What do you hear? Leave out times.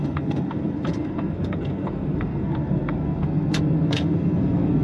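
Volvo FH 540 lorry's engine running on the road, heard from inside the cab: a steady drone whose pitch rises and eases off several times. Faint regular ticking and a few sharp clicks run through it.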